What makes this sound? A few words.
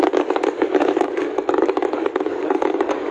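fireworks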